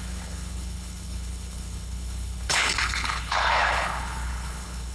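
One shot from a suppressed .22 Long Rifle rifle firing a high-velocity round of about 1,500 feet per second, a little under three seconds in. It is a sharp crack: the bullet breaking the sound barrier. A fainter drawn-out noise follows about a second later.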